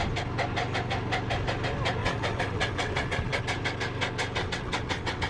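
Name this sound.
steam locomotive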